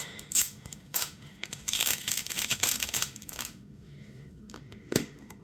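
Clear plastic wrapping crinkling and tearing as a plastic heart-shaped toy capsule is unwrapped and handled. A few light clicks follow, with one sharp click about five seconds in.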